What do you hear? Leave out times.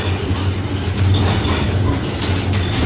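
Žaliakalnis funicular car running on its rails, heard from inside the wooden car.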